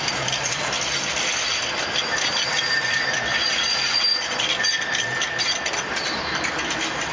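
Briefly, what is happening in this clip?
Manchester Metrolink M5000 tram, two cars coupled, moving past close by: steady rumble and rattle of wheels on rail with many small clicks, and a thin high whine that comes and goes.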